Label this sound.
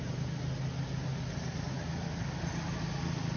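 vehicle engine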